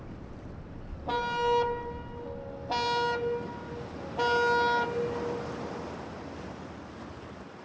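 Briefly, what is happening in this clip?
Harbor water washing and lapping steadily.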